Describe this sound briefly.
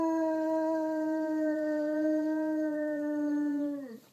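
German Shepherd dog howling in response to a passing siren.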